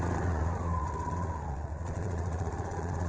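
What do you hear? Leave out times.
John Deere Gator's small gasoline engine, cold-started on choke, running with the gas pedal held down.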